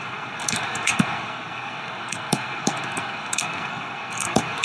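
Irregular clicks and taps from working a computer keyboard and mouse, about a dozen short sharp ones scattered through, some in quick pairs, over a faint steady hiss.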